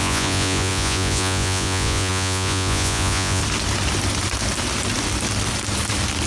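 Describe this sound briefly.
Steady rain falling on tree leaves, a continuous hiss with many separate drop taps scattered through it.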